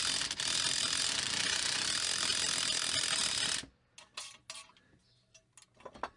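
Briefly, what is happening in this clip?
A Ridgid 18-volt cordless power tool gives three short blips.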